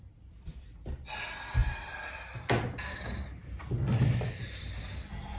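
A wooden dining chair being handled and pulled out as someone sits down at a wooden table: a few sharp knocks and a low thump.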